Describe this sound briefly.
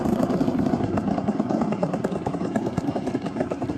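1989 Suzuki RM125's two-stroke single-cylinder engine running steadily.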